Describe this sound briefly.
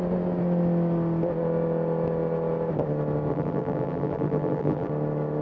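Honda CBR1000RR SP2 Fireblade's inline-four engine through its stock exhaust.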